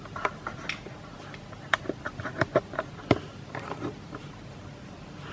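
Handling noise as the camera is moved in closer: a scatter of light clicks and knocks over faint workshop room tone, most of them in the middle of the stretch.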